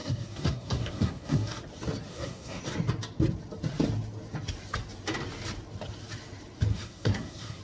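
Wet cloth wiping and rubbing the inside of an oven, with irregular soft knocks of the hand and cloth against the oven walls. The louder knocks come about three seconds in and twice around six and a half seconds in.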